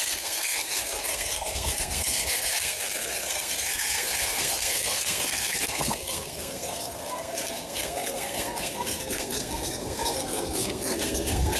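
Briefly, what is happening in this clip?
Dry leaf litter and twigs rustling and crackling underfoot as puppies and a person walk through brush, with wind buffeting the microphone now and then.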